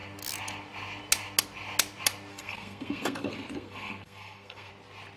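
Sharp metallic clicks and clinks of hand tools, a wrench and socket, being handled and set down during engine work. There are several clicks in the first couple of seconds and a louder clatter about three seconds in, over a steady low hum.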